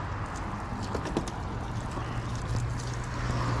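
Garden hose nozzle spraying water onto a car's bodywork, a steady hiss, with a low steady hum underneath.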